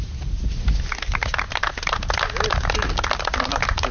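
Small audience applauding, many quick irregular claps that thicken about a second in.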